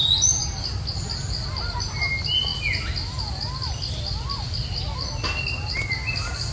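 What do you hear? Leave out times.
Steady, high-pitched insect trill, pulsing fast and unbroken, with scattered short chirps over it.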